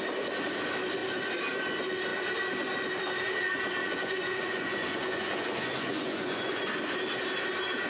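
Coal hopper cars rolling past at trackside: a loud, steady rumble and rattle of steel wheels on rail, with a steady high-pitched squeal from the wheels over it.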